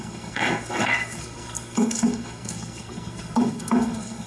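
Wooden spatula stirring thick beef stew in a stainless steel pot, knocking against the pot in three pairs of clacks about a second and a half apart.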